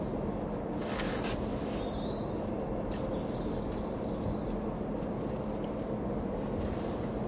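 Steady background hum with a few brief high chirps, and a short rustle about half a second in as hands work a new timing belt onto the engine's sprockets.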